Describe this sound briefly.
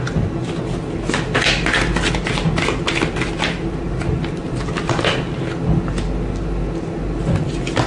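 Tarot cards being shuffled and handled.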